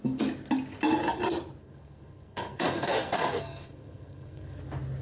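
Aluminium pressure cooker being opened: short metal clanks and knocks of the weight and lid, in clusters about a second in and about three seconds in.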